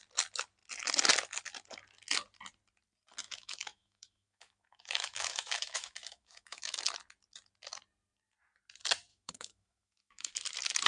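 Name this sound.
candy wrapper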